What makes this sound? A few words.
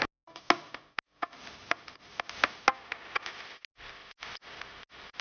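clicks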